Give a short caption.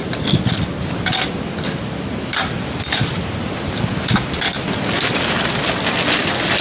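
Stainless steel tent stakes clinking against each other as the bundle is slid into its cloth pouch.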